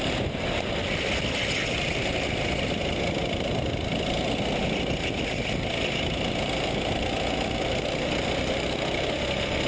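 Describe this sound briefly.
Go-kart engine running hard at racing speed, heard from a camera mounted on the kart, a dense steady noise with no pauses.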